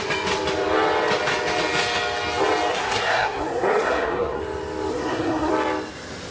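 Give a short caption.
A locomotive's multi-chime air horn sounds long blasts with short breaks while a train rolls through the crossing.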